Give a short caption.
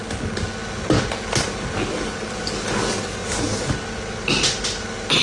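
A scattering of sharp clicks and knocks over a low steady background.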